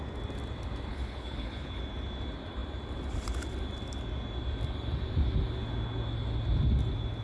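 Low, steady rumble of an approaching CSX freight train led by a GE ES44AH diesel locomotive, still far off, with a couple of louder low swells near the end.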